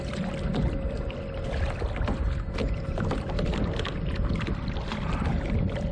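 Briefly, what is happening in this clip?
Wind buffeting the microphone and choppy water slapping against a motorized kayak's hull as it moves along, with a faint steady hum from its motor.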